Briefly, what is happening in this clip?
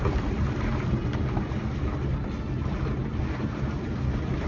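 Storm noise: a steady roar of wind and surging, churning water, with wind buffeting the microphone.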